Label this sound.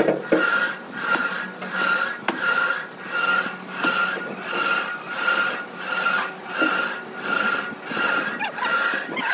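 rasping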